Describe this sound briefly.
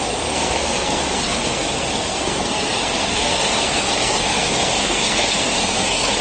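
Heavy tropical rain pouring down on a paved street and house roofs: a steady, even hiss of rainfall.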